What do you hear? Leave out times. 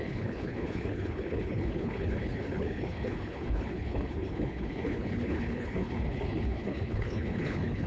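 Freight train of tank cars rolling past close by: a steady rumble of steel wheels on rail.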